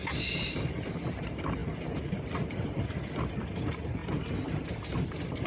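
Wind buffeting the phone's microphone out on an open lake, a steady rumbling rush, with a short higher-pitched sound just after the start.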